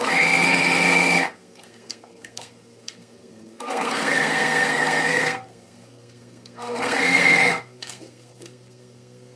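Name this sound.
sewing machine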